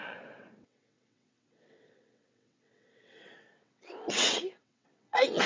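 A person sneezing twice from a pollen allergy, the sneezes about a second apart, after a short voiced exhale at the start and a few quiet breaths. The second sneeze is voiced and the louder of the two.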